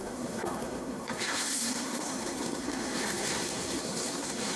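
Buttered grilled cheese sandwich sizzling steadily on a hot electric griddle, with a few brief clicks and scrapes as it is handled.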